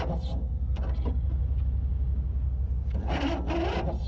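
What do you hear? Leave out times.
Riding lawn mower's small gas engine running at a steady speed, which the owners suspect has a stuck valve.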